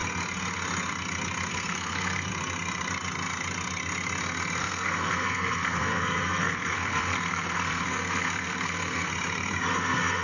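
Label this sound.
engine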